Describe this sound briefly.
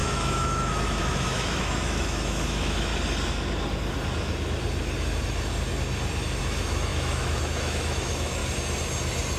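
BNSF diesel-electric freight locomotives passing at close range, their engines running with a steady low drone.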